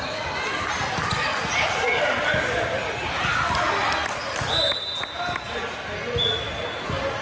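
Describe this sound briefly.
Basketball being dribbled on a hardwood gym floor, with indistinct voices of players and spectators echoing in the hall.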